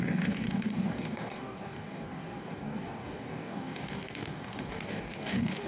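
De'Longhi COM532M drip coffee maker brewing, with water on the outside of the glass carafe sizzling and crackling on the hot warming plate in scattered sharp pops. A low hum fades out in the first second.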